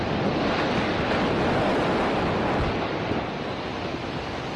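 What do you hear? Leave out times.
Loud, steady rumble of two concrete cooling towers collapsing in a controlled explosive demolition.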